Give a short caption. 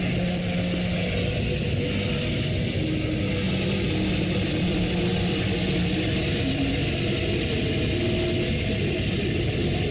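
A loud, continuous droning rumble with wavering low tones running through it, of a kind reported as an unexplained 'strange sound' heard over a city.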